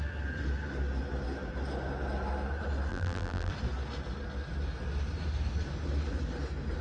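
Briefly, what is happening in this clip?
Manchester Metrolink Bombardier M5000 tram running past close by on street track.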